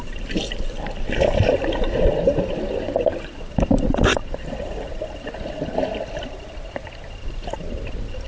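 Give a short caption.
Water gurgling and sloshing around a camera taken underwater as a snorkeler dives in the sea.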